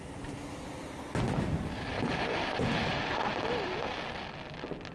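Aerial firework shell bursting with a loud bang about a second in, followed by a couple of sharper pops and a spell of crackling that fades over the next few seconds.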